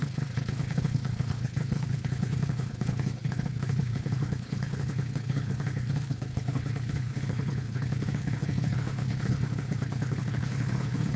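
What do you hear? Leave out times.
Single-cylinder four-stroke engine of a Honda Supra underbone race build, fitted with Honda Sonic 150 valves and a racing carburettor, running through an aftermarket racing muffler.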